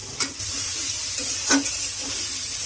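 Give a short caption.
Spice paste sizzling in oil in a metal karai.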